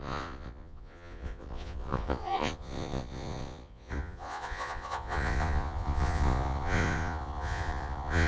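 Royal Enfield Himalayan's single-cylinder engine started about halfway through, then idling steadily with an even beat.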